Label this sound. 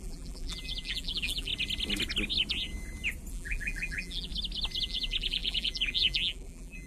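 bird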